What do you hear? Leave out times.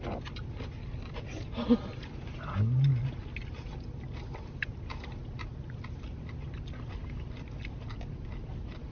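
Noodles being eaten with chopsticks inside a car: chewing and slurping with small clicks of chopsticks against foam bowls, over a low steady cabin rumble.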